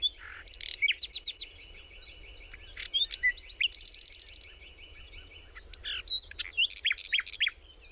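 Several birds chirping and singing at once: many short chirps and quick rising and falling whistles overlapping, with a dense, rapid trill about three and a half seconds in.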